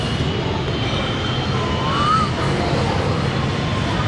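Steady low background rumble, with one brief faint rising chirp about two seconds in.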